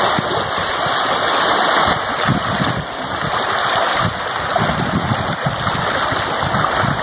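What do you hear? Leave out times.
Small wind-driven waves lapping and splashing against rocks along a lake shore, a steady wash of water with irregular low rumbles.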